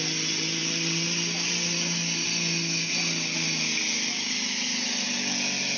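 Semi truck's diesel engine running flat out under heavy load as it drags a pulling sled, a steady loud drone with a strong hiss over it. The pitch drops slightly about three and a half seconds in as the load builds.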